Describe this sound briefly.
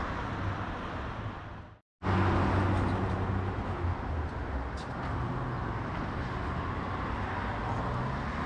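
Steady, loud outdoor rumble like road traffic, heaviest in the low end.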